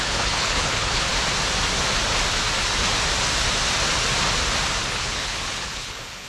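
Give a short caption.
Steady rushing of Shiraito Falls, many thin curtains of water pouring onto rocks.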